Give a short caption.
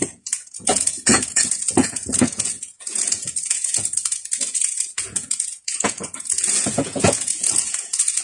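Wooden spatula stirring and scraping fried rice around a wok, giving irregular taps and scrapes over a light sizzle.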